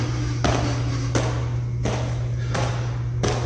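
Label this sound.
footsteps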